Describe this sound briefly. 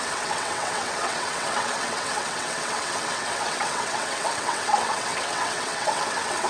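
Cartridge razor scraping through two- to three-day stubble under shaving cream in short strokes, heard as faint scratchy flecks over a steady background hiss.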